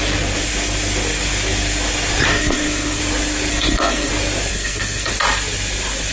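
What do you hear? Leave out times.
Maltese puppies playing tug with a leash on a ceramic tile floor: a handful of sharp clicks and taps.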